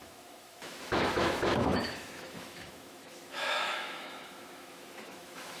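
A quick series of loud knocks on a wooden front door, about four in under a second, followed a couple of seconds later by a quieter, shorter noise.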